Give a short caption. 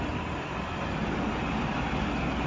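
New Holland tractor's common-rail (HPCR CRDi) diesel engine running as the tractor drives, its note rising and falling a little.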